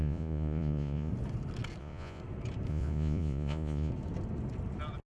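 Low, steady rumbling noise of a boat under way at sea, with scattered light clicks and knocks. It cuts off abruptly to silence about four and a half seconds in.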